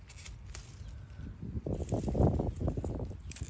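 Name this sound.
plant rustling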